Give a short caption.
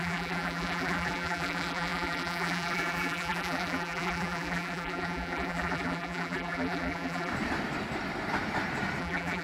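Passenger coaches of a train rolling past close by: a steady, loud rumble of steel wheels running over the rails.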